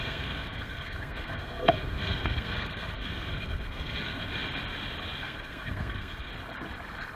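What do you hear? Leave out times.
Choppy lake water slapping and lapping against a kayak's hull, with wind rumbling on the bow camera's microphone. A few short sharp splashes or knocks stand out.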